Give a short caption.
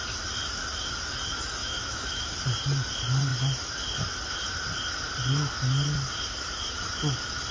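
A steady evening chorus of chirping insects: several high, continuous trills, one of them pulsing at an even, fast beat.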